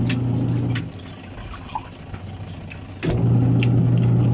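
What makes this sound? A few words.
motor hum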